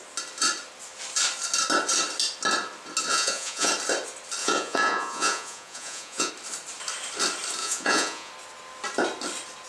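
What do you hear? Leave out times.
Irregular clinks, taps and scrapes of a knife and hands on metal as ceramic wool insulation is cut and pressed into a shallow steel dish on a steel stand.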